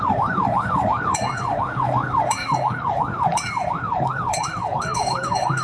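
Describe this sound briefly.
Vehicle siren on a fast yelp.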